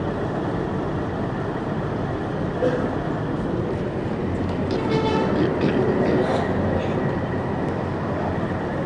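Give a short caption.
Steady rumbling background din with faint, indistinct voices in it.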